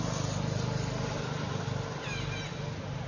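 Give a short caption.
Outdoor ambience with a vehicle passing.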